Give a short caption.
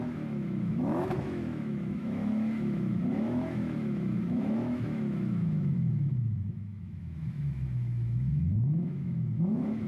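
Lexus RC F's 5.0-litre 2UR-GSE V8 being revved from idle through aftermarket exhausts.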